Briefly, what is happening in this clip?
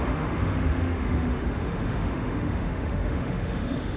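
City road traffic.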